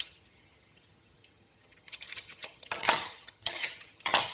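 Packaging rustling and crinkling as a small notepad is unwrapped by hand, in a few short bursts that start about halfway through.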